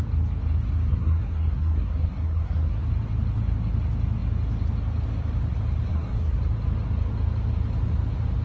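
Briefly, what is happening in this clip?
Engine of a boat under way, heard from on board: a loud, steady low drone.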